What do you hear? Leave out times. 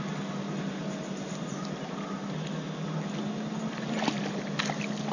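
A hooked mullet splashing at the surface while being played on a rod and line.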